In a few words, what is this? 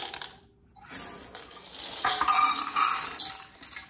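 dry beans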